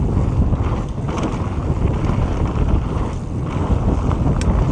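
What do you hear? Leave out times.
Mountain bike descending a dirt singletrack at speed: wind rumbling on the action camera's microphone, tyres rolling over dirt, and the Santa Cruz Bronson's frame, chain and suspension rattling in scattered sharp clicks.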